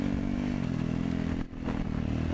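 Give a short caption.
Yamaha YZ450F's single-cylinder four-stroke engine heard from on board, revving up and falling back again and again as the rider works the throttle and gears around a motocross track, with wind and noise from the dirt.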